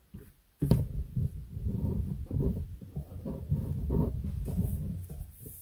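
Handling noise: low rubbing and bumping as kimono-fabric quilt blocks and paper templates are shifted about on a table close to the microphone. It starts with a sharp knock about a second in and continues irregularly.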